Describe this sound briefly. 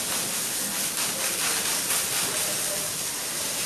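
Raw rice grains pouring off a bamboo winnowing tray into a cloth bag.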